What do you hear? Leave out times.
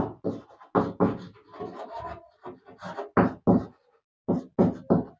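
Chalk writing on a blackboard: a quick run of short strokes and taps as a word is written out.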